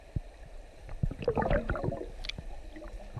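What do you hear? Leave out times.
Muffled underwater sound from a camera held below the surface of a pool: irregular gurgling and bubbling swells with scattered clicks and knocks.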